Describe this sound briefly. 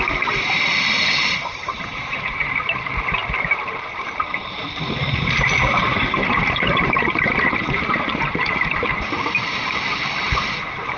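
Scuba regulator breathing heard underwater.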